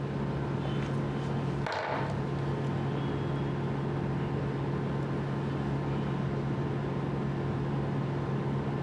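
Steady low electrical hum with a faint buzz, and one sharp click of a metal hand tool against the work about two seconds in.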